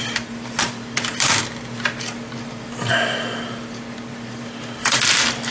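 Plastic model-kit sprue being handled and flipped over on a cutting mat: light plastic clicks and clatter, with a sharp knock about one and a half seconds in and a quick cluster of knocks near the end.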